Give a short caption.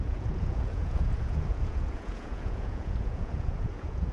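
Shallow river water rushing over rocks around the canoe's bow, with wind buffeting the microphone.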